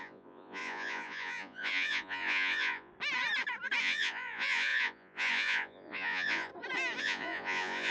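African penguin braying: a long run of harsh, rapidly repeated call notes in about ten groups separated by short pauses, fading out just before the end.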